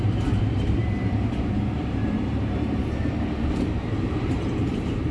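City bus running under way, heard from inside the cabin: a steady low engine drone with a faint thin high whistle from its Voith automatic gearbox, and a few light rattles.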